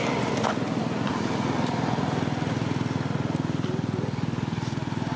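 Small engine idling steadily with a fast, even throb.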